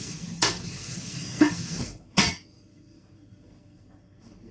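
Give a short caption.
Kitchen clatter of dishes and items being knocked and set down, over a steady rush of running tap water.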